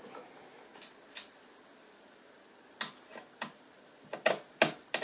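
Short, sharp clicks and taps of a hand screwdriver working on small screws in a laptop's metal-and-plastic underside: a couple about a second in, then a quicker run of them toward the end, the loudest about five seconds in.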